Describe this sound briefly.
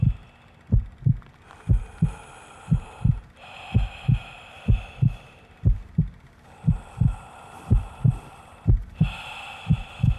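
A heartbeat-like beat in a soundtrack.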